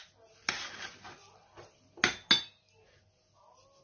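A metal spoon clinking and scraping against a stainless steel bowl while mashed cooked soybeans are stirred. There are several short, sharp knocks; the loudest two come close together a little after two seconds in.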